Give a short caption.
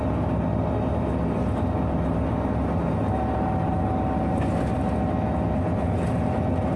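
IVECO Cursor 8 six-cylinder diesel engine of an Irisbus Citelis 18 articulated bus running steadily, with a faint whine that drifts slowly up and down in pitch.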